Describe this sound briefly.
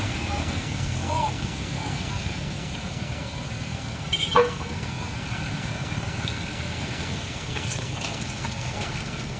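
A motor vehicle engine running steadily with a low rumble, under indistinct bystanders' voices.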